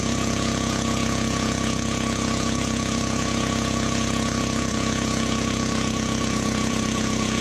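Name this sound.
small engine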